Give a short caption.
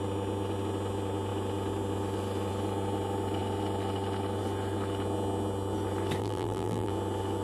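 A few clicks.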